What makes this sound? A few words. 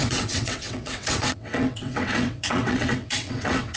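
utility knife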